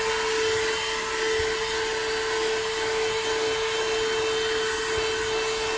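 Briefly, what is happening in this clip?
Handheld Hoto car vacuum cleaner running steadily, a constant motor whine over rushing air, as its nozzle is worked over a carpeted car floor mat. A few soft knocks come from the nozzle bumping the mat.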